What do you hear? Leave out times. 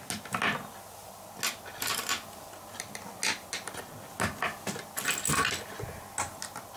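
K'nex plastic rods and connectors clicking as they are snapped together and knocked against a wooden tabletop: irregular sharp clicks in small clusters, with short pauses between.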